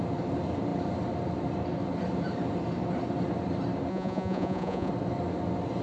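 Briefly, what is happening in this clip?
Steady hum of a stationary electric train heard from inside its cab, with several constant tones from its onboard equipment.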